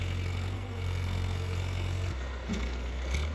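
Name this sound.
diesel engine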